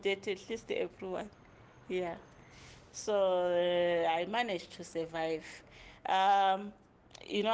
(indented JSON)
{
  "title": "NGZ back-yard, Makokoba, Bulawayo, Zimbabwe - Nonhlanhla - you got your hands you can survive…",
  "date": "2012-10-26 16:37:00",
  "description": "With nineteen, Nonhlanhla won an award in the Anglo-American Arts Exhibition. Respect and recognition brought customers to her studio; she was one of the few women being fortunate making a living of her work. And even through difficult times, she always managed to support herself and her family through her artwork.",
  "latitude": "-20.15",
  "longitude": "28.58",
  "altitude": "1351",
  "timezone": "Africa/Harare"
}